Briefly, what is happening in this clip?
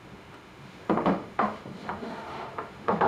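Thin lavash flatbread rustling as it is folded and wrapped by hand, with ceramic plates knocking and sliding on a wooden tabletop in irregular short clatters.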